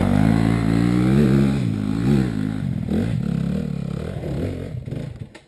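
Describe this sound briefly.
Trail motorcycle engine running loud.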